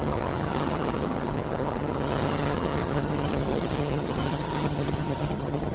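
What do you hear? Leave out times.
Steady rush of wind buffeting the microphone at speed during a downhill skateboard run, with a few short knocks along the way.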